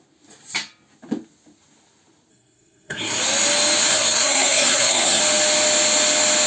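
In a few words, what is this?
vacuum cleaner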